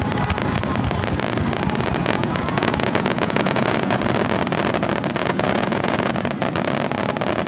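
Starmine fireworks barrage: many shells bursting in quick succession over a continuous dense crackle of crackling stars, with no break between reports.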